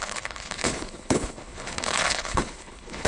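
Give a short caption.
Aerial fireworks display.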